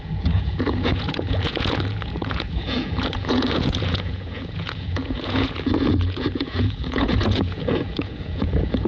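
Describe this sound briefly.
Water rushing and splashing against the hull of a Laser sailing dinghy heeled hard in rough, windy water.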